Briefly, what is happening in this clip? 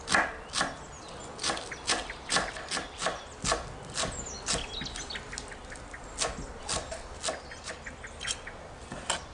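A metal spoon stirring a creamy sauce in a ceramic bowl, scraping and clinking against its sides.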